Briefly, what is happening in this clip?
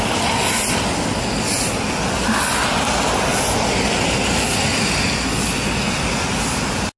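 Steady traffic noise of cars passing on a wet, slushy road.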